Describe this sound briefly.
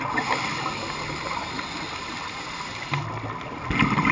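Scuba diver's regulator breathing underwater.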